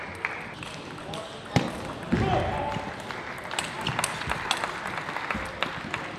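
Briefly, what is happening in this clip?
A table tennis ball struck by paddles and bouncing on the table during a rally: a run of sharp, irregular clicks in a reverberant hall.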